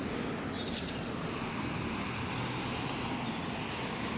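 Steady, low outdoor background hum of distant road traffic, with a couple of faint ticks about a second in and near the end.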